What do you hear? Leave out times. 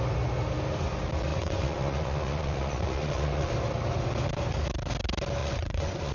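City bus running, heard from inside the passenger cabin.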